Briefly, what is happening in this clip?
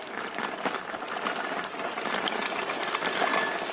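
Bicycle rolling fast over rough, patched tarmac.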